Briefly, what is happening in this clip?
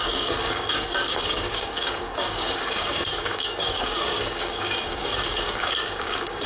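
Wooden spoon stirring hazelnuts and almonds in a stainless steel saucepan: a steady scraping rattle of nuts crusted in crystallized sugar against the pan, with many small clicks. It is the stage where the sugar has seized into a sandy coating and is being stirred until it melts back into caramel.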